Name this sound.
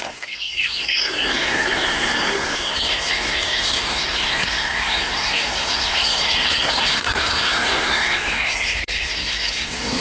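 bicycle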